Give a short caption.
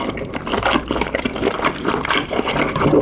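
Close-miked eating.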